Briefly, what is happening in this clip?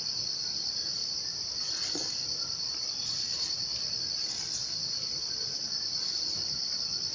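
Insects trilling in a steady, high-pitched chorus.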